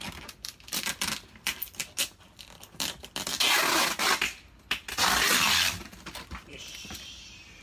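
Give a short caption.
Clear plastic packing wrap being pulled off its roll and pressed onto a cardboard box: a run of short rasping rips.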